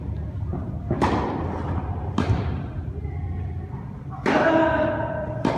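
Tennis ball struck by rackets and bouncing on an indoor hard court, four sharp knocks about a second apart, each with a short echo in the hall; the one about four and a half seconds in is the loudest and rings briefly.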